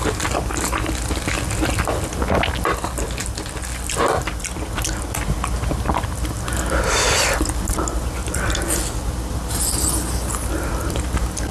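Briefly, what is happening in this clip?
Close-miked eating.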